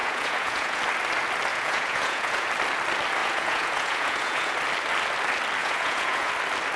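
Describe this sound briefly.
Audience applauding at the close of a talk.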